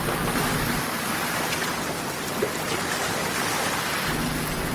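Ocean surf washing onto a beach: a steady rush of waves.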